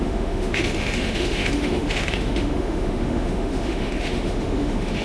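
Chopped pistachios scattered by hand onto buttered filo pastry: a faint soft patter and rustle in a few short spells.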